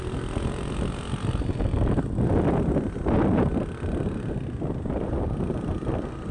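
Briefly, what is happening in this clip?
Motorcycle riding along a road, its engine running under a heavy rush of wind buffeting the microphone.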